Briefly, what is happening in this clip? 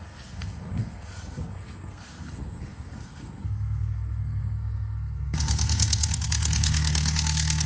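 Small single-engine high-wing airplane's piston engine and propeller running.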